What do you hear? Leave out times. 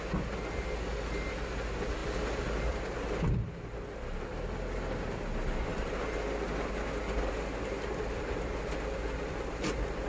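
Truck's diesel engine running steadily, heard from inside the cab, with a deep low hum.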